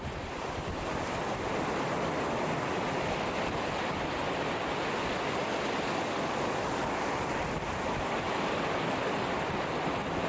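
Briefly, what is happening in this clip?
Lake Erie surf.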